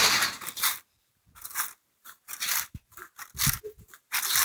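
Footsteps crunching on gritty pavement and gravel, a step roughly every second, with a short pause about half a second in.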